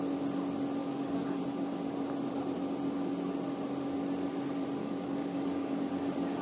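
Steady machine drone with one constant low tone over a light even hiss, swelling slightly near the end.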